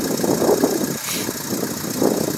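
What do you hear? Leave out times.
Mount Etna's lava fountains erupting.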